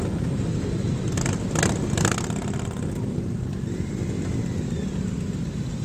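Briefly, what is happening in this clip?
Engines of a slow-moving column of many motorcycles running together, making a steady low noise.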